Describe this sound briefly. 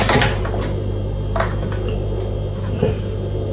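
Plastic bag of grated cheese crinkling and rustling in irregular bursts as it is handled, with a few sharp clicks; a low steady hum underneath.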